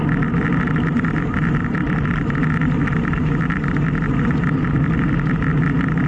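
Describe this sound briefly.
Steady rush of wind over the microphone and road noise while riding a road bike, an unbroken low drone with no let-up.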